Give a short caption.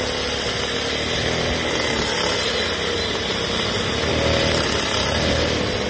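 Small gas engines of stand-up motor scooters running while riding.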